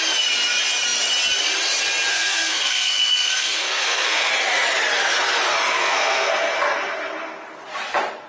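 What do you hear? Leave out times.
Festool plunge-cut circular saw running along its guide rail, cutting through a parquet panel with a high whine.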